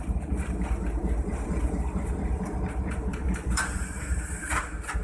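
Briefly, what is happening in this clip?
PHA-20 diesel-electric locomotive running, heard from inside its cab: a deep, throbbing engine rumble under the noise of the moving train, with a few sharp knocks.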